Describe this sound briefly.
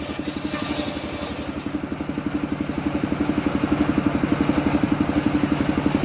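Engine-driven homemade table circular saw running steadily while ripping coconut-palm wood into boards.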